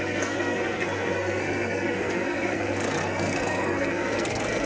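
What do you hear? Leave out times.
Diesel engines running steadily: a Mahindra tractor pulling a trolley loaded with earth.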